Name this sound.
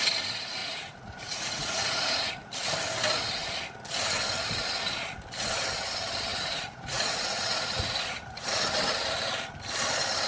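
wood lathe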